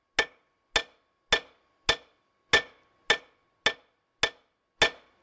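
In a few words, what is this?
hammer on anvil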